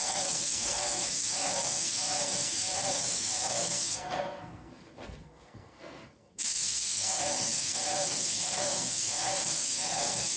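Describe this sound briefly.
Graco airless paint sprayer spraying through its tip.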